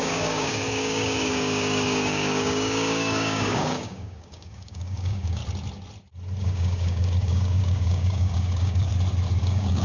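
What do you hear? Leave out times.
Drag race car engines revving and accelerating hard, their pitch rising and falling several times, with abrupt breaks between short stretches.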